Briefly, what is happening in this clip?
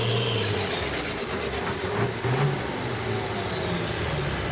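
Turbocharged International pulling tractor's engine making a full pull with the sled.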